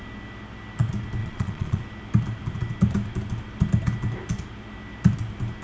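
Keystrokes on a computer keyboard, typed in quick runs that start about half a second in, with a brief pause near the end.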